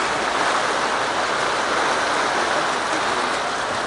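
Steady rush of fast-flowing Nile river water below Murchison Falls, easing slightly near the end.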